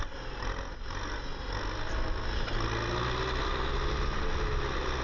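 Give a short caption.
Kubota M6040SU tractor's diesel engine running hard while pulling a disc plough through dry soil, its note wavering up and down under the changing load.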